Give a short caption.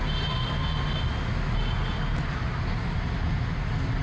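Steady low background rumble, like distant road traffic.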